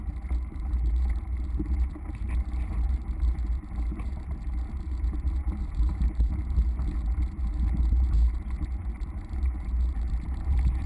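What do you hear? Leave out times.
Wind buffeting the microphone of a handlebar-mounted camera on a mountain bike riding a dirt singletrack: a steady deep rumble with small clicks and rattles from the bike over the rough trail.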